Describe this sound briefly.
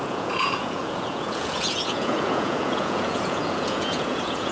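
Several short songbird calls and chirps, scattered through, over a steady background hiss.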